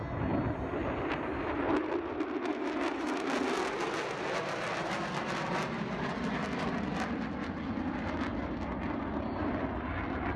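Two F-35A fighter jets flying over, their Pratt & Whitney F135 afterburning turbofan engines making a loud, sustained jet roar.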